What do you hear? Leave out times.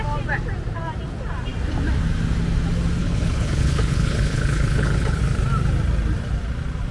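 Street traffic with engines running, a vehicle horn tooting, and voices in the background.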